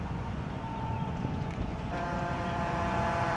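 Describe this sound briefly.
Fire engine's diesel engine running loud as the truck drives by.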